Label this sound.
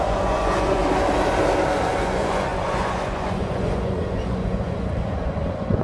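freight train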